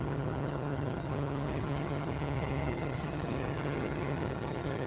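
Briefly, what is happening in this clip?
Heavy engine running steadily, a loud constant drone with a low hum.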